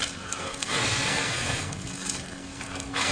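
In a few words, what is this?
person blowing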